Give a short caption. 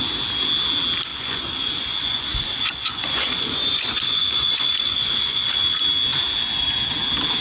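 Steady, high-pitched drone of insects such as cicadas, several constant shrill tones layered together, with scattered sharp clicks throughout.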